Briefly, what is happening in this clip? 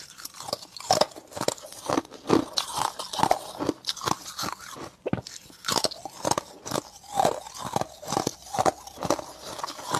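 Ice crunching and being chewed as frost-coated ice discs are bitten off mouthful by mouthful: a dense, irregular run of sharp crunches.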